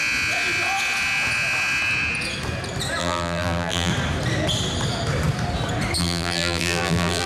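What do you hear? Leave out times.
Indoor basketball game in an echoing gym: a ball bouncing on the hardwood, players' shoes and voices, and crowd chatter.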